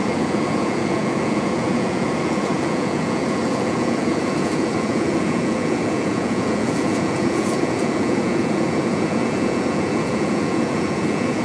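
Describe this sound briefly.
Boeing 747-400's Rolls-Royce RB211-524H turbofans at low taxi power, heard inside the cabin as a steady rumble with a thin high whine on top.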